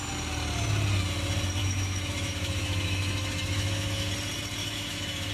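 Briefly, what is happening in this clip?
Corded electric hand drill running under load, its twist bit boring into a painted steel bar.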